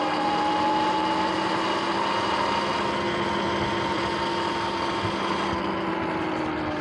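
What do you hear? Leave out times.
Sur-Ron X electric dirt bike's motor and drivetrain whining while riding.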